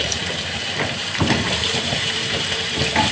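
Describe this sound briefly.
Hollowed zucchini sizzling in a little hot oil in a granite grill pan as the pieces are laid in one by one, each landing with a light click.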